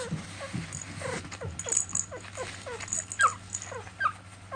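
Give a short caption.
Young Yorkshire terrier puppies whimpering and squeaking.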